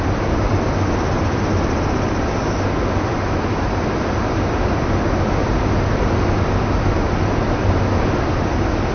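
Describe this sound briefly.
Ocean surf breaking along a rocky beach: a steady, even rush of wave noise with a deep rumble underneath.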